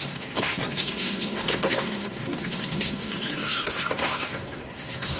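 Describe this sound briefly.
Water running off a concrete washing slab and splashing onto the ground below while a wet dog is washed, with scattered splashes and drips.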